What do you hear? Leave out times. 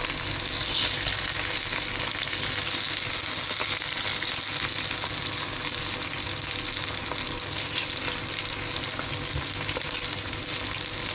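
Eggs frying on a layer of grated mozzarella in a nonstick pan, with a steady hissing sizzle.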